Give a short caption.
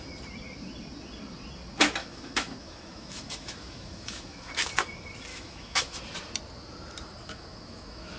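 Screwdriver clicking and scraping against the metal starter clutch on an old Briggs & Stratton engine's flywheel.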